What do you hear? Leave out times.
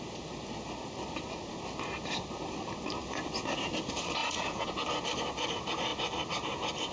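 A 10-month-old Akita dog play-biting and mouthing a person's hand while rolling on its back, giving irregular soft scratches, rustles and clicks over a steady hiss, with some panting.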